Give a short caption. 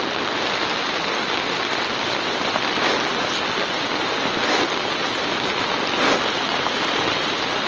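Steady rain falling on a camping tarp and wet gravel.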